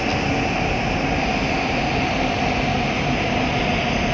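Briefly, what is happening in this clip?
E7 series Shinkansen train pulling into the platform and braking.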